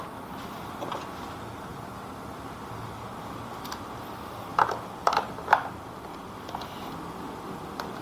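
Plastic clicks and knocks from a Huina remote-control toy excavator's battery compartment as a battery pack is fitted and pressed into place, with a cluster of three louder clicks about halfway through, over a steady low hiss.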